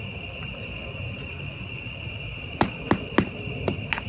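Three quick taps of a rubber mallet on a wooden ramming rod near the end, compacting bentonite clay into a tube, over steady chirring of crickets.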